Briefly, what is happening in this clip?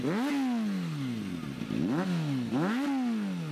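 Aprilia RSV Mille's V-twin running loud and steady.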